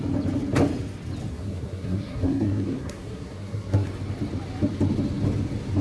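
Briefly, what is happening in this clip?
Funicular car running up its inclined track: a steady low rumble with a few sharp knocks along the way.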